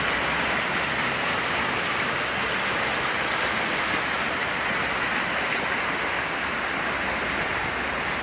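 Creek swollen by two days of rain, running high and fast with a steady rushing of water.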